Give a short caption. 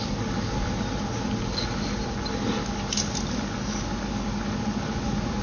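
Handling of a Victorinox Ranger Swiss Army knife: light rustling.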